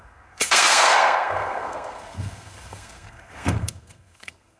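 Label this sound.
gunshot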